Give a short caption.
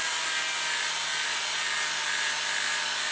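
Handheld angle grinder with an abrasive flap disc running against a steel katana blade, grinding rust off it: a steady, continuous abrasive hiss over the grinder's motor hum.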